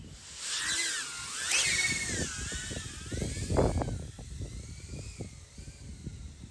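Darwin FPV CineApe 25 ducted cinewhoop drone spinning up its motors and props and flying off. It makes a high whine that rises sharply about two seconds in, then wavers up and down with the throttle and fades away. Gusty wind rumbles on the microphone underneath.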